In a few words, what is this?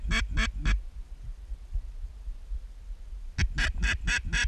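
duck call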